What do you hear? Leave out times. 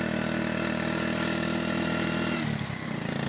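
Motorcycle engine running as the bike is ridden along the road.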